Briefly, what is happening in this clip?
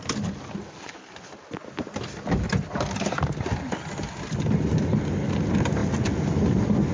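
Heavy rain on a car, heard from inside the cabin: a steady hiss with scattered sharp taps and knocks.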